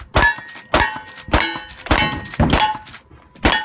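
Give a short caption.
A cowboy action shooting stage: a string of gunshots from a shotgun and a rifle, with the ringing of struck steel targets after many of them.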